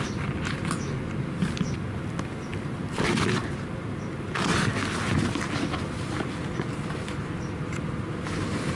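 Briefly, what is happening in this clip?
An empty cardboard tissue box rustling, scraping and tapping as a kitten crawls into it and thrashes around inside.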